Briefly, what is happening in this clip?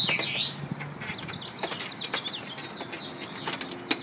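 Light, scattered metallic clicks of a hex key turning cap screws into a steel motorcycle cargo rack.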